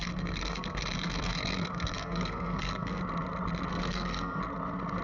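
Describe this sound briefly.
Steady wind and road noise from a moving bicycle, picked up by a camera mounted on it, with a constant low hum underneath.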